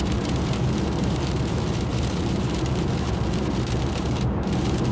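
Car driving on a wet motorway in the rain: steady hiss of tyre spray and rain over a low road rumble, with a brief drop in the hiss about four and a half seconds in.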